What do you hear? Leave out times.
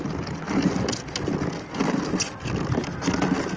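Dolerite stone ball rubbed by hand against granite, grinding in repeated back-and-forth strokes with a gritty scraping and small clicks of stone on stone.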